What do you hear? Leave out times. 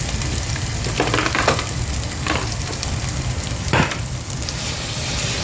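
Tempering spices and curry leaves sizzling steadily as they fry in a metal pot, with turmeric just added.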